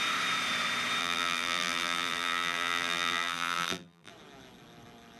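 Cordless drill with a step bit (unibit) boring through a black plastic dash panel, running at a steady high whine. It cuts off sharply about three and a half seconds in.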